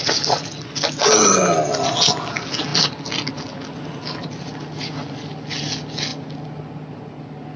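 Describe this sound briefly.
Small plastic bag crinkled and handled right against the phone's microphone.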